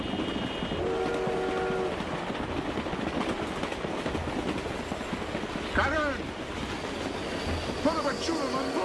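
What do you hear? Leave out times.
A moving train: a multi-tone train horn sounds several long blasts over the rumble and rapid clatter of the wheels.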